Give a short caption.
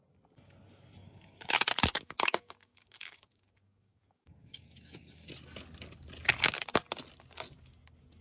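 Hard plastic toys cracking and crunching as a car tyre rolls over them, in three bursts of sharp snaps.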